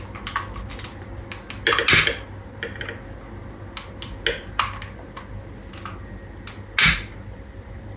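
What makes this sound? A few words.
lighter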